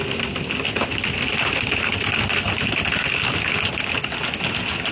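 Automatic car wash brushes slapping and scrubbing against the car while water spray patters on the glass, heard from inside the cabin. It is a fast, irregular patter of many hits, loudest about three seconds in.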